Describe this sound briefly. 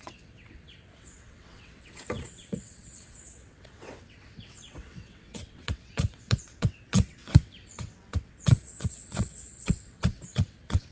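Machete chopping wood by hand: a few scattered knocks.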